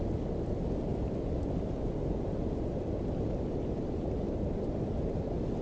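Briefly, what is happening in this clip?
Steady, unchanging low noise, heaviest in the bass, with no tones or distinct events: the masking bed of a subliminal audio track.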